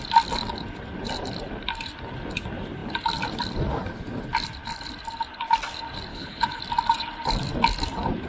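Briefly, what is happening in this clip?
Wind buffeting a handlebar-mounted action camera's microphone as a bicycle rides at about 25 to 30 km/h, with scattered clicks and light rattles from the bike and mount over the road surface.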